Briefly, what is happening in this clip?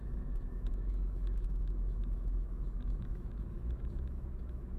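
A car driving, heard from inside the cabin through a dashcam's built-in microphone: a steady low rumble of engine and road noise.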